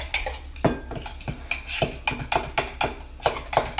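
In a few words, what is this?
fork in mug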